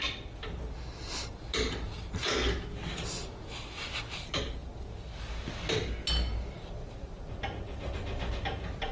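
Metal clanks and knocks as an R180 rear differential is worked into place on a transmission jack under the car, the loudest about two and a half seconds in, then a rapid run of clicks near the end.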